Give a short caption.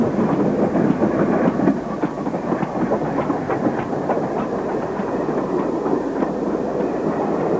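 Steam locomotive working hard: a quick, rhythmic chuffing from the exhaust with hiss.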